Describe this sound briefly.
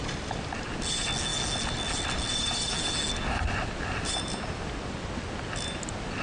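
Spinning reel being cranked in spurts, its gears giving a high whir as line is retrieved against a hooked fish.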